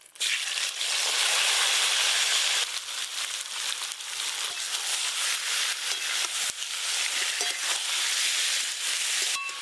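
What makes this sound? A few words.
frying chicken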